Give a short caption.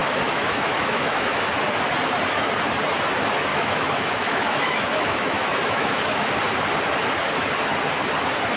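Heavy rain falling on corrugated tin roofs and streaming off the eaves: a steady, dense hiss.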